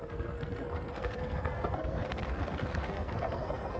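Ola S1 Pro electric scooter accelerating in Eco mode, its motor whine rising slowly in pitch as it gathers speed, over heavy wind rumble on the microphone.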